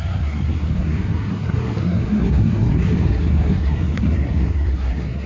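Low steady rumble of a parked electric railcar's onboard equipment running at standstill, growing a little louder midway.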